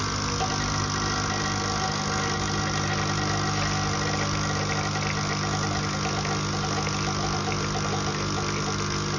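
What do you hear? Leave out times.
Quickmill Carola espresso machine's vibratory pump buzzing steadily while an espresso shot is pulled.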